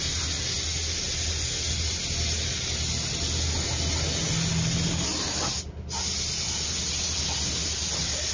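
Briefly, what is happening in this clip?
Compressed-air spray gun hissing steadily as it sprays rubberised anti-rust underbody coating.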